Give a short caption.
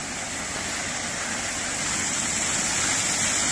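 Arching fountain jets splashing down onto wet paving.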